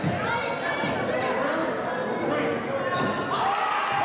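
Live gym sound of a basketball game: a basketball being dribbled on the hardwood court, with spectators' voices and a laugh in a large echoing hall.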